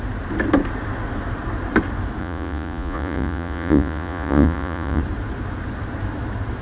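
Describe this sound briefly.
Steady low road and engine rumble inside a car's cabin, broken by scattered sharp knocks and thumps.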